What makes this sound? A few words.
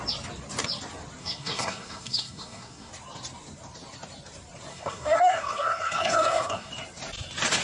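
rooster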